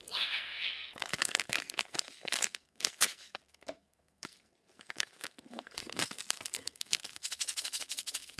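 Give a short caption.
Close-miked ASMR mouth sounds: popping candy crackling and being chewed right against the microphone, mixed with the crinkle of its paper packet, in irregular bursts.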